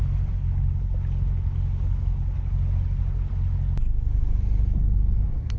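The sailboat's inboard diesel engine running at slow speed, heard from the bow as a steady low rumble, with a single sharp click about four seconds in.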